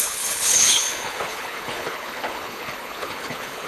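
Passenger coaches' steel wheels rolling past on the next track, with a loud high-pitched squeal for about the first second, then single knocks as the wheels cross rail joints.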